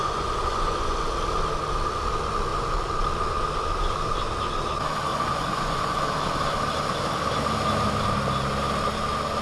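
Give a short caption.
Kubota M6040SU tractor's four-cylinder diesel engine running steadily under load while driving a rear rotavator (rotary tiller) through wet paddy mud, with a steady high whine over the engine drone.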